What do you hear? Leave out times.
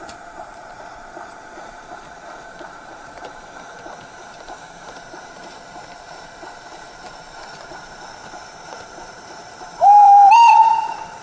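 Steam-locomotive sounds from the ESU LokSound 5 XL sound decoder in a Gauge 1 model of a DR class 52, played through the model's loudspeaker.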